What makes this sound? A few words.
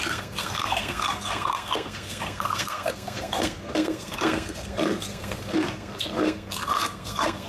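ice chewing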